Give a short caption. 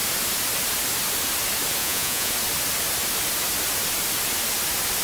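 Steady hiss of white noise like an untuned television's static, brightest in the high end.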